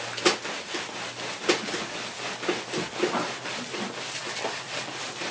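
Hands rubbing wet, soapy wool felt over a plastic mesh mat: faint, irregular scrubbing strokes with small ticks, and a louder swish near the end. It is the agitation stage of wet felting, the felt worked firmly in each direction so the fibres mat together.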